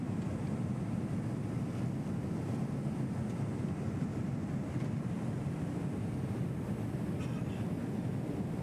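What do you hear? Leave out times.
Steady, deep roar of cabin noise inside a Boeing 777-300ER airliner in flight, the even rush of airflow and engine noise with no change throughout.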